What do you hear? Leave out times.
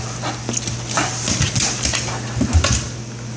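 A Scottish terrier rummaging in a fabric Christmas stocking on a hardwood floor: irregular rustling and quick clicks and taps, from its nose working the stocking and its claws on the wood.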